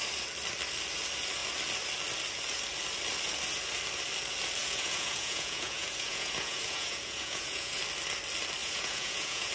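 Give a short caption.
Wire-feed welder running one continuous bead between two tack welds.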